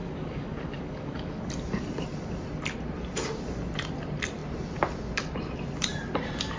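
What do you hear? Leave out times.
A person chewing and smacking while eating pork hock and rice by hand, with many short irregular wet clicks and crunches from mouth and fingers.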